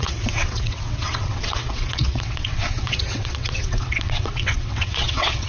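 Basset Hound puppies eating wet puppy mush from a stainless steel saucer pan: wet lapping, smacking and chewing, with a few sharp clicks, the loudest a little under one and a half seconds in and near the end.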